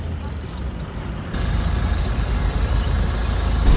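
Steady low rumble of outdoor background noise that jumps louder and fuller about one and a half seconds in.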